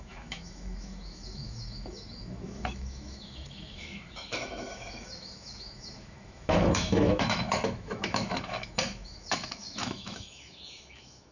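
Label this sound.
pouring water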